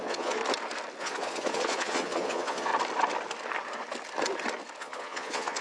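Mountain bike riding down a rough dirt trail: tyres rolling over dirt and rock, with dense rapid clicking and rattling from the bike.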